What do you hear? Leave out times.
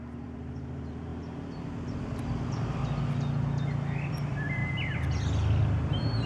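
Small two-bladed helicopter passing low overhead and flying off, its rotor and engine droning steadily.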